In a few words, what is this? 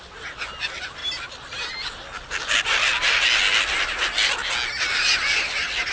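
seagull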